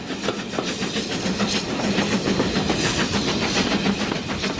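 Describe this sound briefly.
Steam train running along the line, heard from a carriage, with a steady rhythmic clatter.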